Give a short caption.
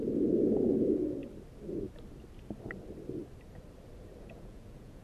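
Muffled underwater sound from an Activeon CX action camera in its waterproof housing: low rumbling and sloshing of water.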